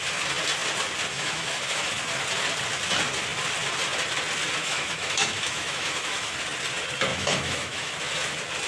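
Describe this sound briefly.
Steady bubbling hiss of chicken broth boiling in a stainless steel pot on a gas stove as noodles are stirred in, with a few sharp knocks of the stirring utensil against the pot late on.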